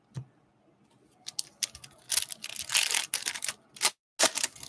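Foil trading-card pack wrapper being crinkled and torn open: a dense run of crackly rustling with a short break just after four seconds, after a single light click near the start.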